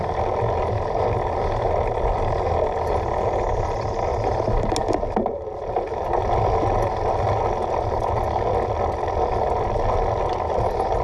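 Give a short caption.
Mountain bike riding over a dirt forest trail, picked up by a camera mounted on the rider or bike: a steady rumble of tyres and wind with the bike rattling over bumps.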